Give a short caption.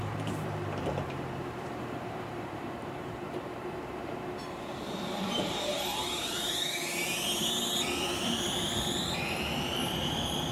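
Alstom Citadis tram pulling away from a stop.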